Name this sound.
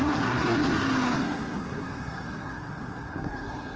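truck engine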